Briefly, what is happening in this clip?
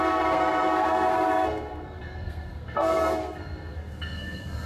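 Amtrak locomotive air horn blowing the grade-crossing pattern of long, long, short, long.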